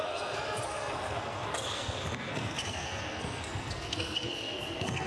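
Handball bouncing and slapping on the hard floor of an indoor court, amid the steady noise of players running in a large hall, with a few short high squeaks scattered through it.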